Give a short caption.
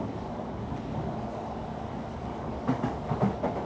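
Kawasaki C151 metro train car running at speed, heard from inside the car: a steady rumble of wheels on rail.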